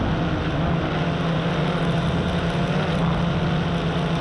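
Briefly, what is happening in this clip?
Quadcopter drone's electric motors and propellers buzzing steadily, heard up close from the camera carried on the drone, the pitch wavering slightly as it manoeuvres.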